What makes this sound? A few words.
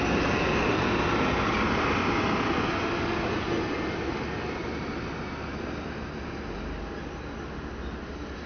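train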